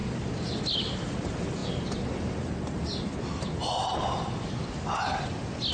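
A person exhaling heavily with a breathy sigh about three and a half seconds in, and a shorter breathy sound a second later. Faint chirps of small birds sound in the background.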